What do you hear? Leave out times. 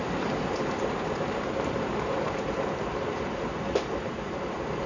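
Torrential rain pouring steadily, a dense hiss with scattered sharp taps of drops striking hard surfaces.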